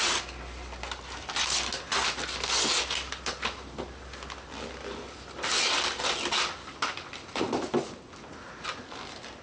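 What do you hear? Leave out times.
Wrapping paper being torn and crumpled off a gift box by a small child's hands: a run of short, irregular rips and crinkles.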